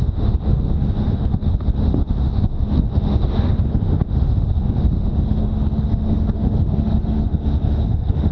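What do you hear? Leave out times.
Motorcycle engine running at a steady cruising speed of about 65 km/h, mixed with wind noise on the microphone.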